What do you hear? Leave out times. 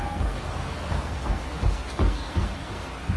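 Running footsteps on an indoor floor.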